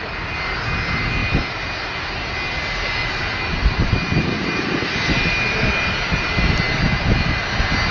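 Jet engines of a Boeing 757 airliner on the runway, running with a steady high whine over a low rumble; the rumble grows louder about halfway through.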